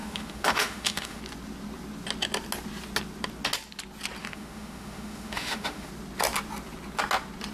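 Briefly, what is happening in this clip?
Scattered sharp clicks and taps of hands and a small tool working at an open laptop's memory slots, releasing the RAM modules from their retaining clips and lifting them out.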